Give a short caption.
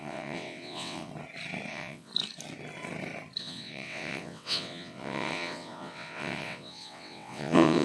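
Cat purring steadily.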